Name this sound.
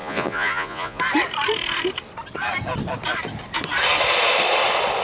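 goose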